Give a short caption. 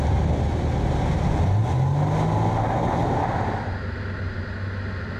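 Aerodreams Land Africa ultralight's piston engine and propeller running steadily, with airflow noise, heard inside the cockpit.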